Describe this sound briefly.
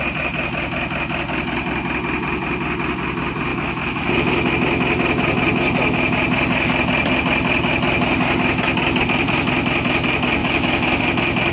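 Stuck truck's diesel engine idling steadily with an even, fast pulse.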